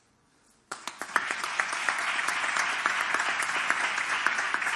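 Audience applauding, starting suddenly about a second in and then holding steady as dense clapping from many hands.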